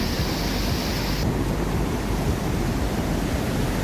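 Steady roar of a large whitewater rapid and waterfall pouring over rock ledges. The rush changes character abruptly about a second in.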